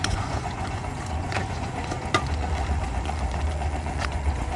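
Metal ladle stirring soup in an aluminium wok, clinking against the pan about four times, over a steady low rumble.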